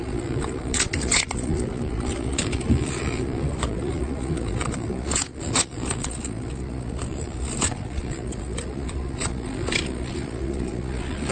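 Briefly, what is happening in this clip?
Cardboard pull-tab tickets being torn open by hand: irregular sharp snaps, crackles and paper rips as the tabs are pulled back and the cards handled. Under them runs a steady low hum.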